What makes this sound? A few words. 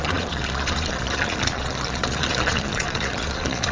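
rushing noise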